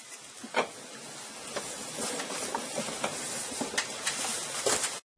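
Hand plane shaving a wooden gunstock blank: scratchy cutting strokes with small clicks, growing a little louder after about two seconds and stopping abruptly about five seconds in.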